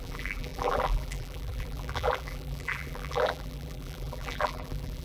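A person gulping a canned drink straight from the can: several faint swallows at irregular intervals, roughly a second apart.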